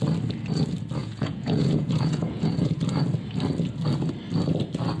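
Cylindrical stone roller grinding a wet masala paste on a flat grinding stone, rolled back and forth in repeated rough, scraping strokes that surge and ease about once a second.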